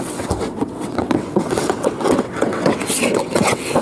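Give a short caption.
Cardboard toy box being handled: occasional short slides and scrapes of cardboard.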